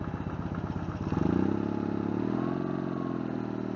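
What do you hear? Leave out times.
Motorcycle engine pulling away and accelerating.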